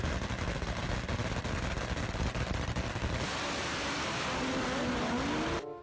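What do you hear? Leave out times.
Top Fuel drag-racing motorcycle's engine running loud with a rapid crackle.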